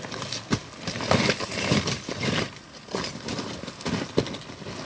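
Boots stepping down over loose rock and gravel: uneven crunching footsteps, about two a second.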